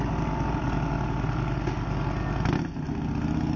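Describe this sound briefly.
Classic motorcycle engines running as bikes pull away one after another, among them small BSA Bantam two-strokes.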